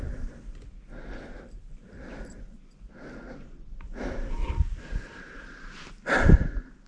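A hiker breathing hard in regular breaths, about one a second, while climbing uphill through deep snow. There is a brief loud thump about six seconds in.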